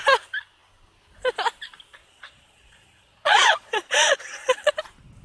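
A young girl's high-pitched excited squeals and giggles in short bursts, the loudest cluster coming a little after the middle following a brief lull.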